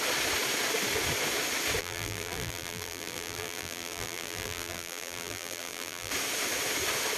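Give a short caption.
Steady rushing of a waterfall and the shallow stream below it, an even hiss of falling water with a few brief low rumbles on the microphone.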